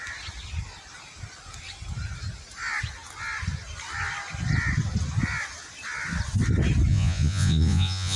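A crow cawing in a run of short, harsh calls, about two a second, through the middle of the stretch. Low rumbling gusts of wind on the microphone grow loudest near the end.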